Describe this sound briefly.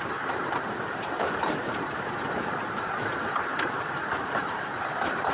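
Carriages of a 15-inch gauge miniature steam railway running along the track: a steady wheel-on-rail rumble with irregular sharp clicks as the wheels pass over rail joints.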